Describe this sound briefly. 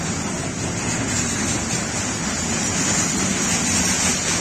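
Intermodal freight train of pocket wagons carrying road semi-trailers rolling past close by: a loud, steady rush and rumble of steel wheels on the rails.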